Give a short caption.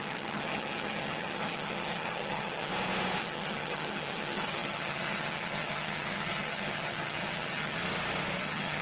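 Wood-Mizer LT10 portable bandsaw mill running steadily as its saw head travels along a sweet gum log, the band blade slabbing the log.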